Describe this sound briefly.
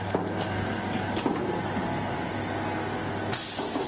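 Cup filling and sealing machine running: a steady hum with frequent mechanical clicks and knocks.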